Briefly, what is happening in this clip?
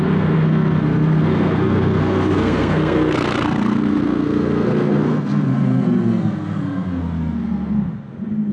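Audi R8 LMS GT3 Evo II race cars with the 5.2-litre V10 passing by at speed.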